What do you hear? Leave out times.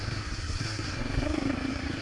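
ATV engine running at a steady trail speed, with tyre noise on wet gravel.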